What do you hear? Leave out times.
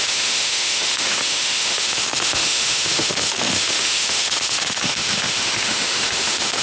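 Stir-fry sizzling in a wok on a camp stove, with scattered clinks and scrapes of a metal spoon and the tossing pan.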